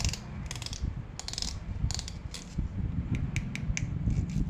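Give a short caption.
Fingers plucking across the teeth of a small plastic toy comb, making runs of quick raspy, ratchet-like clicks, over a low steady rumble.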